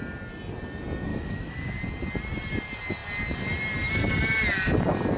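Electric motor and propeller of a UMX Sbach 342 micro RC plane whining at a high, slightly rising pitch that falls away about five seconds in. Heavy wind buffets the microphone throughout.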